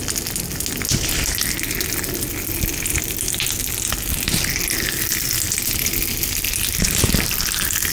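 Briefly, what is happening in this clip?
Play-Doh Slime mixed with strawberry Pop Rocks being squeezed and stretched by hand close to a microphone: dense fine crackling and popping with sticky squishing.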